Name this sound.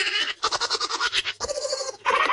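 laughter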